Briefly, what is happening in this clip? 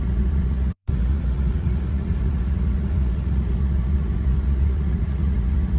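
Steady low rumble of a car driving, heard from inside the cabin, with engine and road noise.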